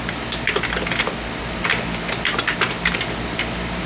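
Typing on a computer keyboard: keys clicking in short, uneven bursts with brief pauses between them, over a low steady hum.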